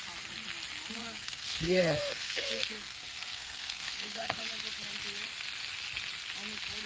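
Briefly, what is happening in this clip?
Hamburger patties sizzling in grease on a griddle, a steady frying hiss, as a wooden spatula works under them. Faint voices run underneath.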